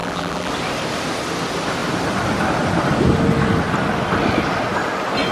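Low rumble of passing traffic that builds up about halfway through, with wind on the microphone.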